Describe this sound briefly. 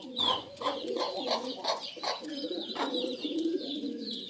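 Pigeons cooing, their low calls rising and falling, with many short taps and some high chirps mixed in.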